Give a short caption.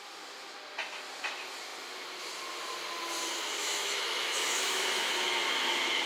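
JR West 227 series electric multiple unit running past, its VVVF inverter whining with a steady high tone over lower tones that slide slowly down in pitch, under wheel and rail running noise. It grows louder as the train comes close.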